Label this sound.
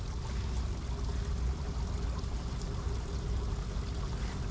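wind and water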